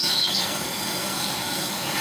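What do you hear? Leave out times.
Hot air rework gun blowing steadily over a circuit board as a surface-mount chip is heated off it, with about five loud bursts of high, bird-like chirping over the top.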